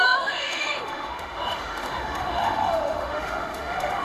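Spectators shouting encouragement at a swim race, with a high-pitched rising yell in the first second and more shouting voices after it, over the echoing din of an indoor pool.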